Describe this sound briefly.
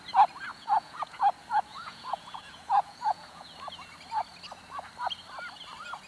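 A flock of waterfowl calling.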